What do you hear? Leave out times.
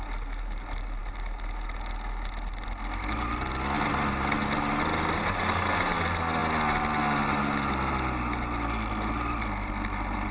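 2002 Honda CR250R two-stroke single-cylinder dirt bike engine under way on a trail.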